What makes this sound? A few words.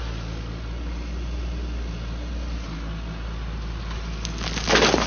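RC excavator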